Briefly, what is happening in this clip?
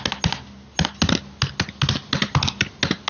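Typing on a computer keyboard: quick runs of key clicks with a couple of short pauses, over a faint steady low hum.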